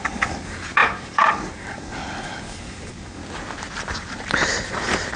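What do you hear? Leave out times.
Stone abrader rubbed quickly back and forth across the edge of a flint core, grinding the striking platform to reinforce it so it won't crush under the billet blow.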